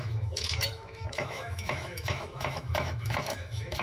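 Chef's knife slicing through courgette and striking a plastic cutting board, a quick run of sharp cuts about three a second. A low steady hum runs underneath.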